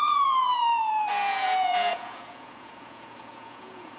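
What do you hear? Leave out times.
Fire engine siren sounded in short bursts.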